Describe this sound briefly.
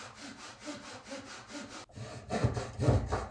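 Narrow hand saw cutting through a wooden board in steady back-and-forth strokes.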